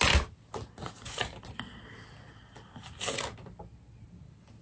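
A CD case being handled and opened: a sharp plastic click just after the start, then scattered lighter clicks and a papery rustle a little over three seconds in.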